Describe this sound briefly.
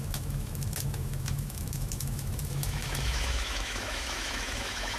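A run of outdoor cooking sounds.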